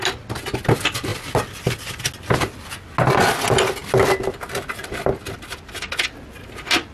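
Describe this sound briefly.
Hand tools and small metal parts clicking and clinking in uneven bursts: a wrench working on the rusty gas pipe and fittings of an old propane camping stove, and a pipe clamp and screws being handled and set down.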